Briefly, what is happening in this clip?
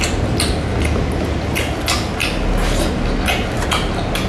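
Close-miked chewing: irregular wet mouth clicks and smacks as a person eats, over a steady low background hum.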